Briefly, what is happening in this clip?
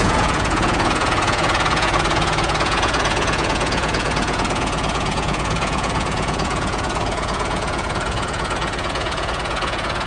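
Engine running steadily.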